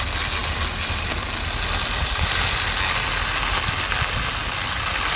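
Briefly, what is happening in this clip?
A small handheld grass trimmer with a spinning blade head runs steadily, whirring and hissing as it cuts through long grass.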